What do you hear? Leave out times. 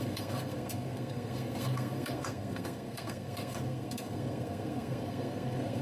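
A metal slotted turner stirring chicken strips in an enamel frying pan, knocking and scraping against the pan in irregular clicks, over a steady low hum and a faint sizzle of the cooking food.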